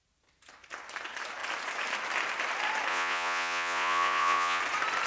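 Audience applause starting about half a second in after a moment of silence, building quickly and then holding steady, with a few long high whistles over it in the second half.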